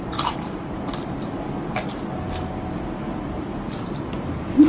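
Close-up chewing of crispy fried pork, with irregular sharp crunches and mouth sounds. A short hum from the eater near the end is the loudest sound.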